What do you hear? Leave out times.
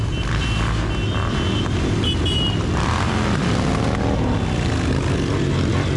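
A procession of motorcycles, trikes and scooters riding past close by, their engines running and revving one after another.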